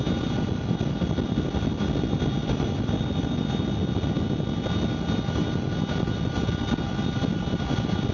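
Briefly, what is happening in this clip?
Boeing CH-47 Chinook tandem-rotor helicopter with its twin turboshaft engines running.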